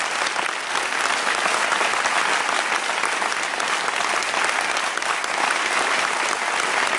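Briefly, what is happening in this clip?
Large audience applauding: dense, steady clapping with no pause.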